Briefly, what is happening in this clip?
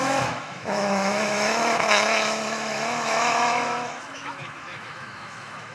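Nissan 350Z rally car's 3.5-litre V6 engine revving hard on a gravel stage, its pitch climbing and dropping through gear changes and lifts. The sound breaks off abruptly a few times.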